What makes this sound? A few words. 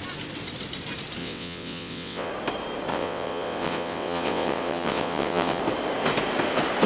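train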